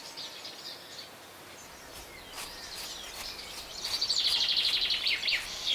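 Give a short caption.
Songbirds calling faintly: scattered high chirps.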